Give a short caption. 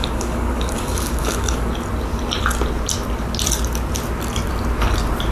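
Close-up chewing and mouth sounds of a person eating soft meatloaf and mashed potatoes, with many small sharp clicks scattered throughout, over a steady low hum.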